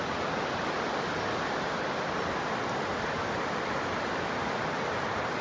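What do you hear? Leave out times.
A shallow, rocky stream running over stones and small rapids: a steady, unbroken rush of water.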